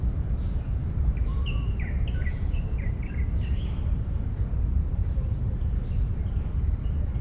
北投行天宮.Taipei City - birds, cat